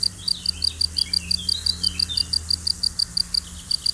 Rue de Vars, Chindrieux, France - Tutti d'insectes
Prairie sèche, stridulations des grillons, sauterelles, criquets, bruits de la circulaton sur la RD991. Quelques oiseaux.
France métropolitaine, France